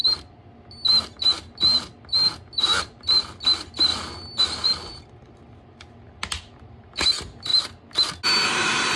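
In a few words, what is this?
cordless drill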